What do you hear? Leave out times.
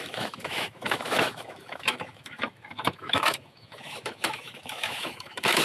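Irregular knocks and scrapes of a tool prying at a wild bamboo shoot wedged in its clump, working it loose.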